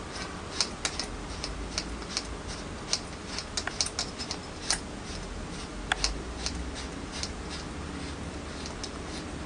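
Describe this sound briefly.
Irregular light clicks and ticks from screwing a tripod leg into the clamp on a tripod dolly's arm.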